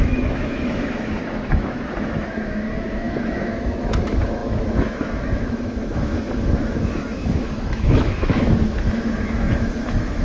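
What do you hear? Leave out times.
Wind buffeting the microphone, with the rumble and rattle of a mountain bike rolling over rough, rocky trail.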